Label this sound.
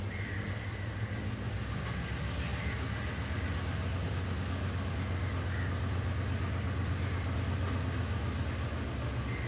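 crow; locomotive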